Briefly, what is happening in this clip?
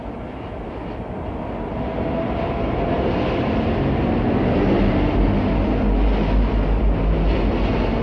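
Diesel locomotives of a freight train pulling forward and passing close by, their engines running.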